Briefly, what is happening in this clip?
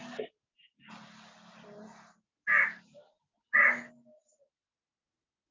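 A bird calling.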